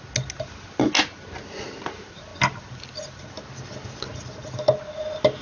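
Small fly-tying scissors snipping off excess material at the hook: a few short sharp clicks, the loudest about half a second in, with light handling ticks.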